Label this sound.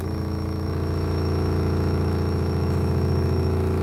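speaker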